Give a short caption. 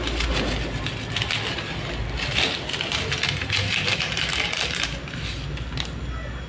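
Chicken simmering in broth in an aluminium wok over a stove burner.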